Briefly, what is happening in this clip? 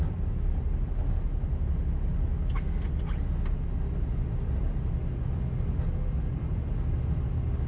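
Airbus A320 flight-deck noise as the airliner rolls along the ground just after landing: a steady low rumble of the engines and airframe, with a few light clicks.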